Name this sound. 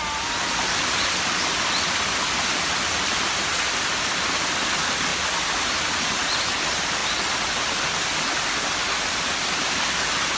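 rushing noise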